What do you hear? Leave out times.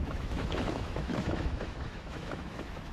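Wind buffeting the microphone as a low rumble, with rustling and brushing of long grass and weeds being pushed through.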